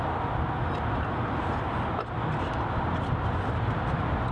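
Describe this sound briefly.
Steady loud rushing background noise.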